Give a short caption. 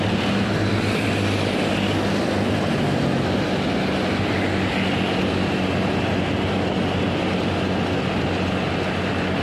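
Engine of the vehicle carrying the camera, running steadily at cruising speed with road and wind noise.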